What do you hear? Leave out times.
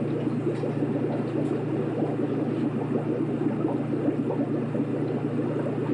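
Steady, low underwater ambience: an even, deep rumble of water noise that does not change.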